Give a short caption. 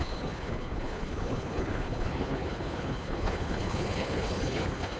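New York City Subway L train approaching on an elevated steel structure, its rumble growing steadily louder.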